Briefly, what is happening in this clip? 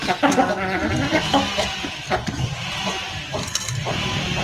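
Chickens clucking on and off, with quick high chirping notes in between.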